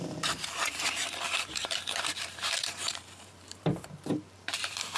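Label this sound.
packaging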